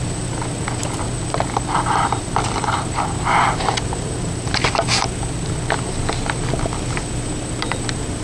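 Hamster gnawing and cracking a seed: scattered small crisp clicks and short scratchy rustles, busiest in the first half, with a quick cluster of louder clicks about four and a half seconds in.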